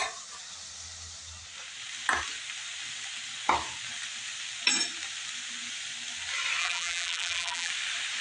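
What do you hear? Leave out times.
Chopped vegetables frying with a steady sizzle in a metal kadai on a gas stove, with a spatula scraping and clicking against the pan as they are stirred.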